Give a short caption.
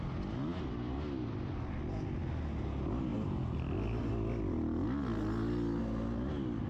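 Motocross dirt bike engine heard from on the bike while it is ridden around a track, its pitch rising and falling over and over as the rider revs through the gears and backs off for corners.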